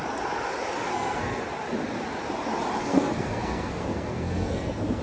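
A car running, with a rushing noise like wind on the microphone; a low engine hum comes in about four seconds in and the sound slowly grows louder.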